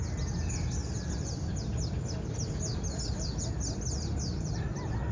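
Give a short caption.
Outdoor evening ambience: a dense, fast high chirping with scattered distant bird calls over a steady low rumble.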